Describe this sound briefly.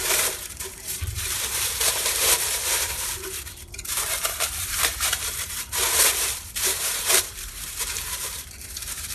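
Clear plastic bag crinkling and rustling as it is pulled off a metal ash catcher pan, with light knocks and clinks of the pan and its wire frame.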